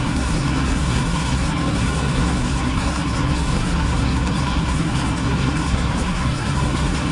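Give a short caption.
Steady low hum made of several constant tones, under an even hiss, with no change.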